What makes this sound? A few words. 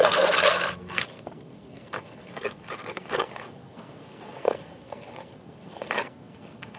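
toy bulldozer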